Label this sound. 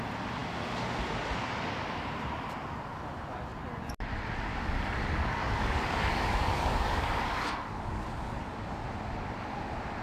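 car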